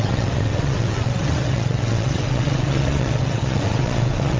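Motorcycle engine running steadily under way, with a constant low drone and road noise.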